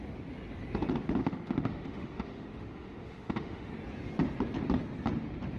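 Aerial fireworks shells bursting in an irregular string of sharp bangs, several in quick succession about a second in and another cluster between about four and five and a half seconds in.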